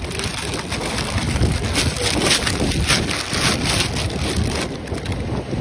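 Wind buffeting the phone's microphone, with crunching footsteps on beach sand.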